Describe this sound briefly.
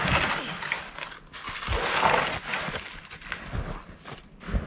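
Footsteps crunching and shuffling through deep snow in irregular bursts.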